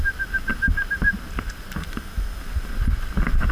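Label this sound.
rumble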